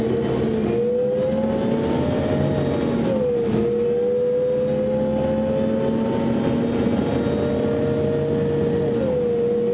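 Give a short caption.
Mercedes-Benz Citaro CNG city bus engine heard from inside the cabin, running at a steady low pitch.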